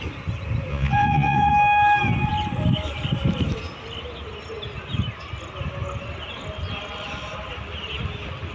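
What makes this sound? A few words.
train horn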